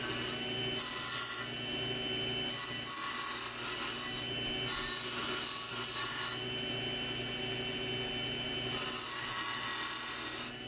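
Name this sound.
lathe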